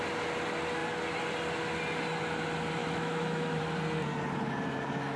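Engine of a mud-covered off-road 4x4 running steadily and loudly under load as the vehicle works through a deep mud pit.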